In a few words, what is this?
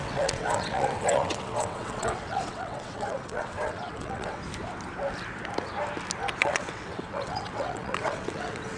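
dog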